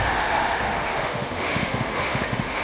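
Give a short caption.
A Great Western Railway High Speed Train passing at speed.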